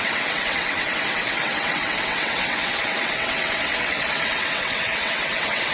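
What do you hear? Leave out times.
Horizontal band sawmill running, its blade cutting lengthwise through a log.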